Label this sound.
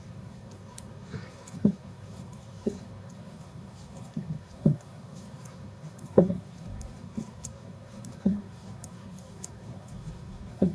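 knitting needles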